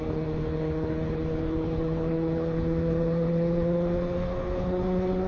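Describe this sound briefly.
Kawasaki ZX-6R inline-four engine running on the move, its note climbing slowly.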